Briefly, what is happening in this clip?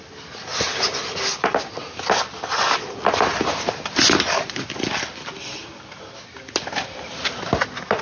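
Corrugated cardboard shipping box being handled by hand.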